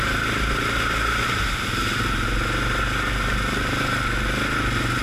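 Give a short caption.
ATV engine running steadily under way on a rough, slushy trail, heard from the machine's own mount.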